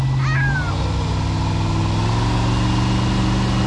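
GM LS V8 inboard boat engine under throttle as the boat pulls away, its note stepping up in pitch twice as the revs climb. A brief, wavering high squeal cuts in about half a second in and again at the end.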